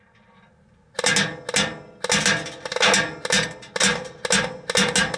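Airsoft BBs striking a 1/4-inch plexiglass shield in a short-range precision target, in rapid bursts of clattering ticks with a ringing note. About half a second in, the bursts begin, roughly two a second, nine or so in all.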